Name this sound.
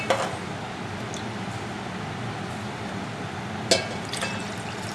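spoon and pot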